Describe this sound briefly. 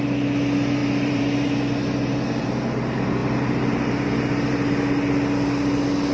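Volvo excavator's engine and hydraulics running an excavator-mounted vibratory hammer that drives steel sheet piles: a loud, steady mechanical hum with one strong held tone.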